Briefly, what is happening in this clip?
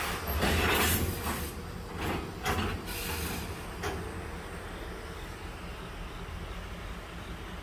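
Freight train on the move: a steady low rumble of rolling cars, broken by a few sharp knocks.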